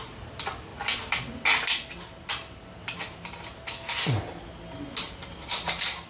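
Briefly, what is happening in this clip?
Irregular sharp metallic clicks and clatter from a Kenko 12N/13 heavy-duty stapler being refilled: a strip of staples slid into the magazine, the spring pusher fitted, and the magazine slide pushed shut.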